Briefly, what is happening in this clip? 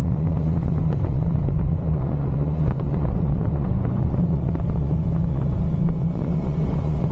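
Touring motorcycle's engine running steadily while riding at road speed, with wind and road noise; the engine note shifts slightly a couple of times.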